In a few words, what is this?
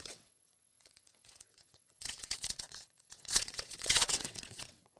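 card pack wrapper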